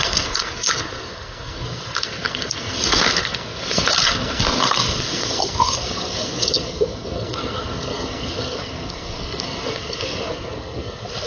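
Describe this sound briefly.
Wet tidal mud squelching and sloshing as hands dig through it, with scattered sharp clicks and knocks of shells and stones.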